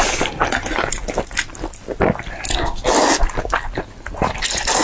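Close-miked eating: chewing and lip-smacking with small clicks, and two long slurps of noodles, one about three seconds in and one near the end.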